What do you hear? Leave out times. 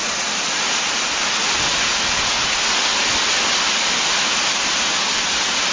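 Heavy rain, with hail, pouring steadily on the metal roof and walls of a building, a dense even hiss.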